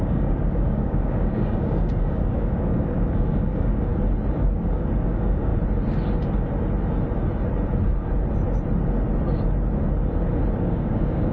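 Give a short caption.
Steady road and engine noise of a car driving at an even speed, a constant low rumble with no change in pace.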